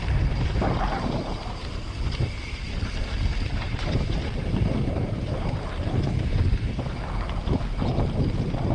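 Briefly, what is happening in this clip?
Mountain bike descending a dirt trail at speed: tyres rumbling over loose dirt and stones, with frequent knocks and rattles from the bike, under steady wind buffeting the action-camera microphone.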